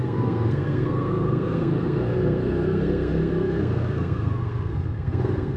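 Rusi Classic 250 motorcycle engine running as the bike rides along at low speed, a steady low rumble.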